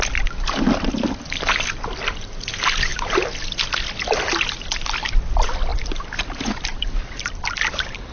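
Wellington boots wading through shallow seawater: irregular sloshing and splashing steps.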